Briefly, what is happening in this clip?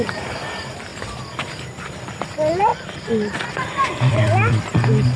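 Scattered sharp clicks and rustles.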